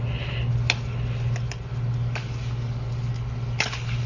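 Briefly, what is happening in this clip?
Long-handled loppers clicking and snapping as they bite at a tough tree sapling that will not cut through.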